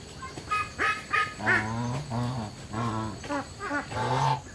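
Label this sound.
goose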